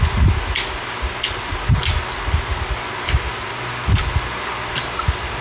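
Eating by hand: soft irregular chewing and mouth noises with five or six short sharp clicks, such as lip smacks or fingers tapping the platter, over a faint steady hum.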